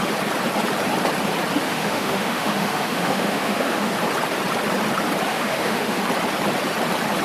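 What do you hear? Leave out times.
Steady rush of a flowing stream.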